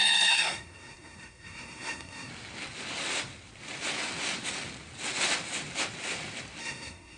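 One high squeal of about half a second, just under half a second in, then puppies scuffling and rustling as they wrestle over plush toys on a blanket.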